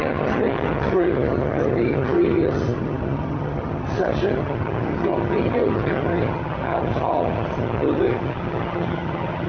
Silverstone Circuit, Towcester, UK - british motorcycle grand prix 2022 ... moto three ...
british motorccyle grand prix 2022 ... moto three qualifying two ... zoom h4n pro integral mics ... on mini tripod ...